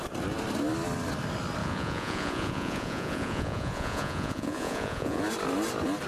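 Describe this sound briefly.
Yamaha YZ250 two-stroke single-cylinder engine revving up and down as the motocross bike is ridden over a dirt track, its pitch repeatedly rising and dropping with throttle and gear changes. Wind rushes steadily over the helmet-mounted camera's microphone.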